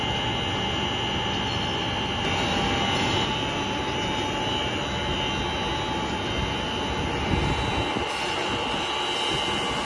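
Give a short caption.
Double-layer blown film extrusion machine running: a steady mechanical din from its blower and motors, with a steady high whine over it.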